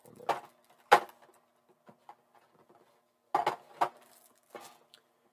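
Short, sharp clicks and knocks from handling an action figure's display stand and base, about five in all, the loudest about half a second in.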